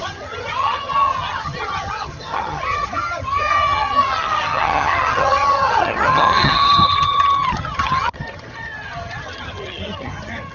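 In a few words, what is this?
crowd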